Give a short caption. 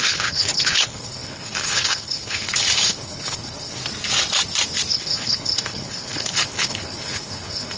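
Crickets and other insects trilling steadily, with repeated dry rustles and sharp tearing sounds as green husks are stripped from ears of fresh corn.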